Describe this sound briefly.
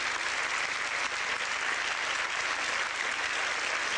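Large audience applauding.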